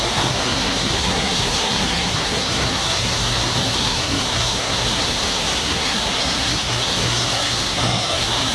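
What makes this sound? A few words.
fountain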